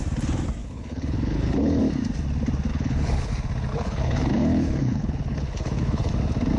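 Husqvarna enduro dirt bike's engine running close up, blipped to higher revs and back about every two and a half seconds while the bike is manoeuvred at low speed.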